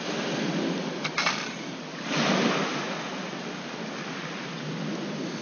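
Small sea waves washing onto the shore in a steady rush, swelling louder about two seconds in, with a couple of faint clicks about a second in.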